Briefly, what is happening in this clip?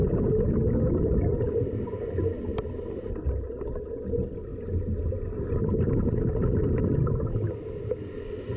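A scuba diver breathing underwater through a regulator in a steady cycle.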